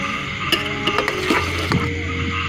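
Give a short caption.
Knife cutting set jelly in a metal tray: a series of sharp clicks and taps as the blade strikes the tray's metal bottom, spaced irregularly, over a steady high background hum.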